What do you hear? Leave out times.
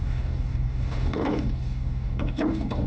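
Diesel truck engine idling steadily.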